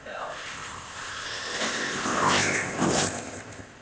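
1/25 scale slot cars' electric motors whining as they race down the drag strip toward the track end. The sound builds steadily, peaks about two and a half to three seconds in with the pitch falling as the cars pass, then dies away.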